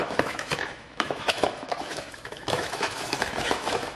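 Unpacking a parcel: a cardboard box being handled and torn open, then a clear plastic bag crinkling, as a run of irregular clicks and rustles.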